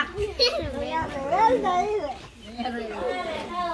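Voices: children's chatter mixed with people talking.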